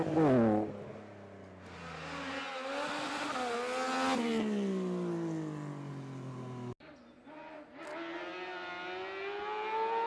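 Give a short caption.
Racing-car engines revving hard and falling back over and over as the cars accelerate and brake between slalom cones, with tire noise.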